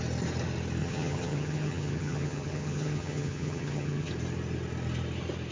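Tractor diesel engine running steadily while pulling a rotavator through dry soil, a low even hum with a couple of faint clicks.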